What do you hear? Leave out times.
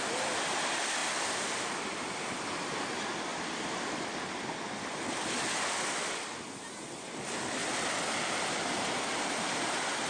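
Small waves breaking and washing up on a sandy beach.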